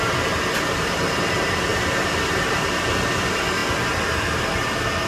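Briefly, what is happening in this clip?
Boley 5LZ toolroom lathe running, its spindle turning a workpiece in the chuck: a steady mechanical hum.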